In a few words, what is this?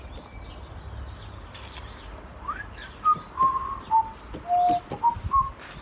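whistling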